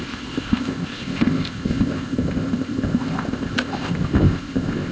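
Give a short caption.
Pedal-drive kayak under way: a steady low churn of the pedal drive and water along the hull, with a few sharp ticks.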